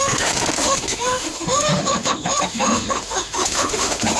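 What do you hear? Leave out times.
Domestic pigeons cooing repeatedly, with scattered sharp clicks and knocks.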